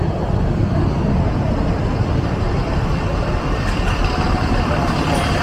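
Steady rumble of road traffic passing on a town street, with faint voices of passers-by.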